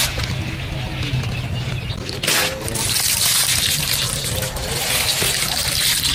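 Water pouring from a kettle onto loose soil, a steady splashing trickle starting a little past halfway, with a short knock just before it.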